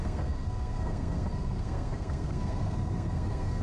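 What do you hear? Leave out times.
Helicopter in flight heard from inside its doors-off cabin: steady, loud rotor and engine noise with a few thin, steady high tones running through it.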